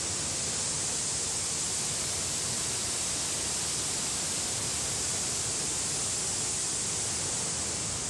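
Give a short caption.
Loud, steady hissing rush of water, even throughout.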